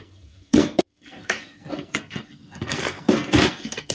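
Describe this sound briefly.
Hands handling a cardboard toy box: short bursts of taps, clicks and rubbing on the cardboard, separated by brief quiet gaps.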